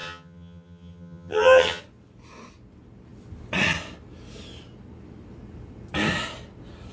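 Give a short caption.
A man breathing hard through the burn of extreme chili heat.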